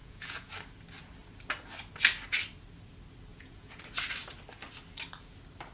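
Clear plastic wrapping crinkling and rustling in short bursts as it is handled, with a sharp click about two seconds in and another near the end.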